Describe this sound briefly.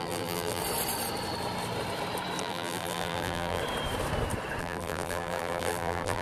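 A convoy of plastic toy dump trucks rolling and rattling over stone paving, with a steady low hum running under the noise.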